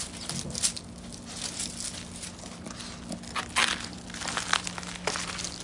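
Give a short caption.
Irregular rustling and crackling of ivy, ferns and dry leaves as a Pomeranian noses and pushes through the garden ground cover, with a few crunches on gravel.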